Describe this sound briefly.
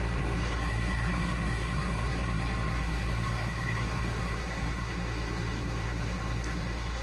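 John Deere 4044 compact tractor's diesel engine starting up and idling.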